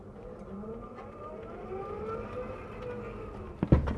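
Sliding chalkboard panel moving along its track, giving a long wavering whine of several gliding tones, with a knock near the end as it comes to a stop.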